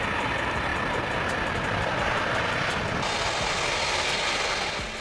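Boeing 747 jumbo jet's four jet engines running steadily as the airliner rolls along the ground, a full whooshing roar whose high hiss grows brighter about three seconds in and dips slightly near the end.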